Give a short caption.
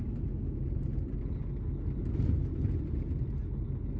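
Heavy truck driving, heard from inside the cab: a steady low rumble of engine and road noise, with faint light knocks here and there.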